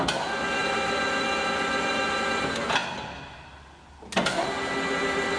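KAMI DKM 410 L center lathe spindle running under power. It starts abruptly with a click under half a second in and runs with a steady whine of several tones. About three seconds in it is switched off and winds down, then it starts again about four and a half seconds in.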